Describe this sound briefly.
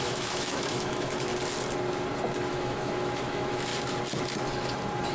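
Restaurant kitchen ambience: a steady hum from kitchen equipment.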